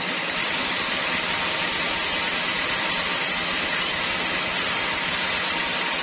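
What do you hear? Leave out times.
Band sawmill sawing lengthwise through a curved teak log: a steady, even cutting noise with a faint high tone.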